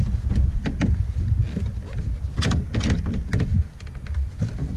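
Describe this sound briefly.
Wind rumbling on the microphone, with scattered knocks and clicks of the plastic tail light assembly being pushed and wiggled back into its opening.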